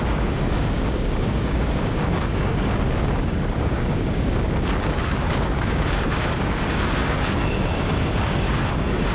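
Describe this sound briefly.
Wind buffeting the microphone of a rider-mounted camera on a motorcycle at highway speed, a steady rumble with the bike's engine and road noise underneath.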